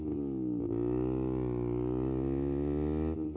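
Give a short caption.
Straight-piped KTM Duke 125's single-cylinder four-stroke engine.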